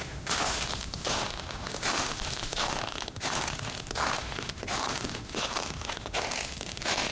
Kinsealy, Ireland - A Peu sobre la Neu Gelada
Walking on frozen snow